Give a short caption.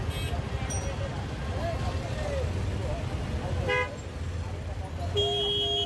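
Congested street traffic.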